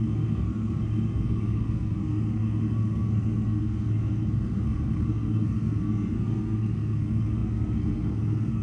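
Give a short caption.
Cabin noise of a Boeing 777-300ER's GE90-115B turbofan engines, heard from inside near the wing while the aircraft is on the ground: a steady low rumble with several engine whine tones.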